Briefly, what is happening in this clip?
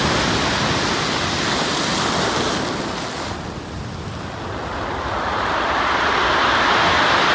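Sea waves breaking on a pebble beach.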